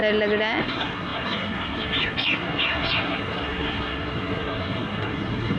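Birds calling: a drawn-out call with a clear pitch lasting under a second at the start, then a few short high chirps of small birds about halfway through, over steady background noise.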